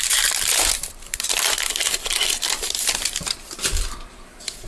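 A baseball-card pack's foil wrapper being torn open and crinkled by hand, in dense crackling bursts over the first two seconds, then fainter rustling.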